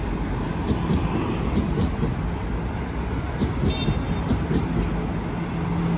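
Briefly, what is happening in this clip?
A train running past.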